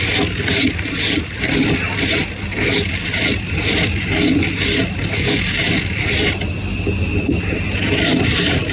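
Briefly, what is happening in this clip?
Pen tip scratching across paper while a plastic Spirograph gear is rolled round inside its toothed ring: faint, uneven rubbing and scratching strokes in quick succession.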